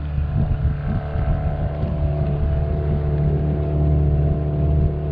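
Small tiller-steered outboard motor running at a steady cruising speed on an aluminium fishing boat, with water rushing along the hull and some wind on the microphone.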